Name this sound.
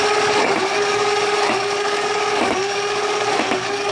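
nerf blaster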